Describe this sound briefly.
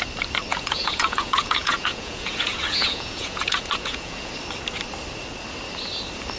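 Cooking utensils clinking and knocking against pots and dishes in scattered strikes.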